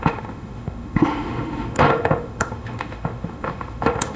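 Scattered light clicks and knocks from hands working an EGO 14-inch battery chainsaw's chain-tension knob and handling its bar and chain, with the sharpest knocks about one and two seconds in.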